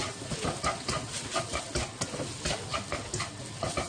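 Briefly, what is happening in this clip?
Fried rice sizzling in a nonstick frying pan, with stir-fry sauce just poured in, while a plastic slotted spatula stirs and turns it in many quick scrapes and taps against the pan.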